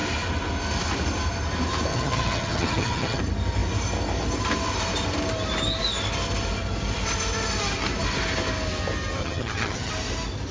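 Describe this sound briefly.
Freight train with diesel locomotives approaching and passing close by.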